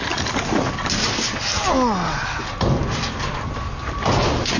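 Rusty steel chain clanking and scraping as it is hauled out of a steel dumpster, with trash rustling and a few sharp knocks against metal. A short falling tone comes about two seconds in.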